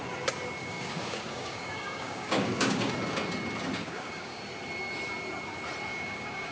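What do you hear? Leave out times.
Heavy-industry factory floor noise.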